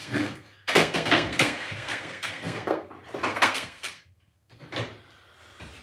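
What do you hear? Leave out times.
Irregular knocks, bangs and rustling of things being handled and moved about.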